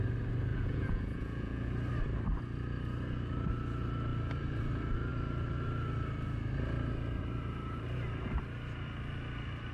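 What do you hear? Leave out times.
Suzuki King Quad 750 ATV's single-cylinder engine running steadily as the quad rides over a dirt trail. A wavering high whine sits over the engine for much of the time, and a few sharp knocks and rattles come from bumps.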